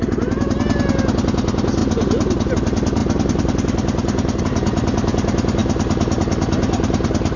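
Cub Cadet XT1 riding lawn mower's engine running steadily as the mower drives along at an even speed.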